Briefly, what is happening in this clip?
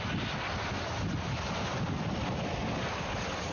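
Boeing 737 airliner's jet engines passing low and close on landing approach: a loud, steady rumble and rush of air.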